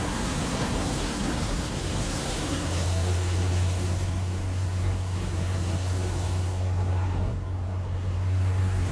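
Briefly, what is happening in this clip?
Vehicle driving through deep floodwater: water spraying and rushing along its side, heard from the cab.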